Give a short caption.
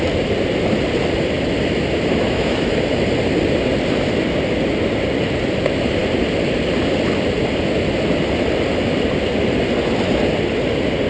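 Steady, even rush of shallow river water flowing over a rocky riverbed, with the spill of a low dam upstream; the sound sits low and muffled.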